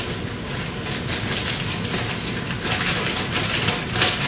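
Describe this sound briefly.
Plastic packaging rustling and crinkling, with light clicks and knocks, as dried stockfish is taken out of its bag.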